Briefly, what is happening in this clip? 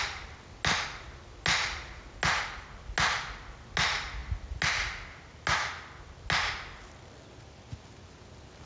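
A wooden stake being driven into the ground by hand.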